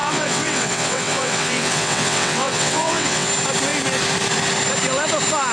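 Helicopter turbine engines running steadily on the ground, with a constant hum and a thin high whine, all but drowning out a man talking.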